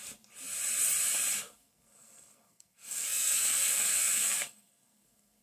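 A hit on a box-mod vape: a hissing draw of air through the atomizer, then a longer, louder hissing exhale of a big vapour cloud.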